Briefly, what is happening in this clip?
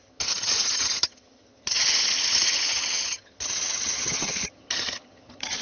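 Stick welding.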